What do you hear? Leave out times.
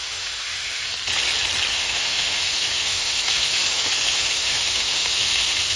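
Whole floured fish frying in hot oil in a shallow pan.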